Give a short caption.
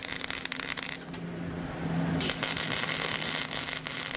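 Electric arc welding on heavy steel, the blade ball mount of a Caterpillar D5C dozer.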